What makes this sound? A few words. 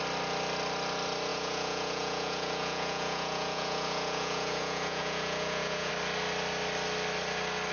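pressure washer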